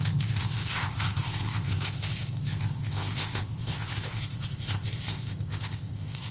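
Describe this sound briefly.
Thin tissue paper crinkling and tearing as it is unwrapped by hand and its sticker seal pulled open, in repeated bursts of crackling. A steady low hum runs underneath.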